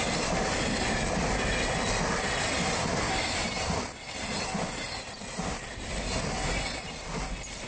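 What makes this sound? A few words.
freight train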